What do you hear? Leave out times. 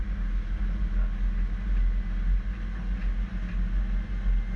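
Tractor-towed grain trailer on the move, heard as a rough, uneven low rumble.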